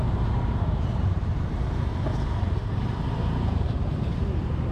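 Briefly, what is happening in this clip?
Steady low rumble of street traffic, with now and then a faint knock of a cleaver on a wooden chopping block.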